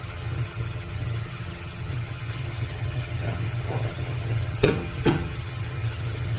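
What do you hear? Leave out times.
Soya chunk pakoras frying in oil in a nonstick kadai, under a steady low hum.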